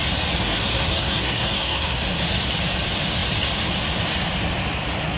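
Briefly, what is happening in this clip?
Freight train of open wagons rolling past at steady speed.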